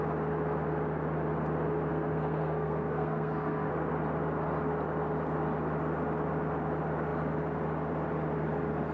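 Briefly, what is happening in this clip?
Agritech 1155 narrow tractor's engine running steadily while working a towed 500-litre sprayer, with a loud rushing noise from the sprayer over the engine hum.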